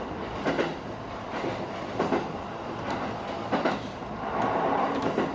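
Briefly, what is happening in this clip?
JR East E233-8000 series electric train running, heard from inside the cab.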